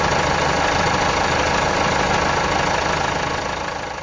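Common-rail diesel engine idling steadily with its usual diesel knock, injector back-leak test vials fitted to the return lines. The sound starts to fade near the end.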